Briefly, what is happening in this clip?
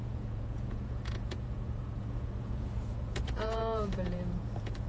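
Steady low hum of a car idling, heard from inside the cabin, with a few faint clicks.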